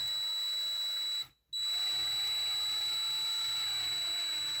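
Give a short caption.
Power drill running at a steady speed, driving a Helicoil coil thread insert into a bolt hole in a small engine's aluminium cylinder, with a steady high whine.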